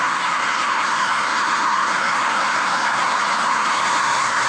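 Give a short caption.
Diesel engine sound from the DCC sound decoder and small sugarcube speaker in a model Australian T class locomotive, running steadily under load as it hauls its wagons, growing louder as it approaches and passes.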